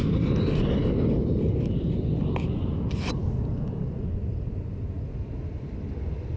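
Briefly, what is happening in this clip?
Low, steady rumble of a Suzuki DR-Z400SM supermoto's single-cylinder four-stroke engine running at low speed as the bike rolls onto the shoulder.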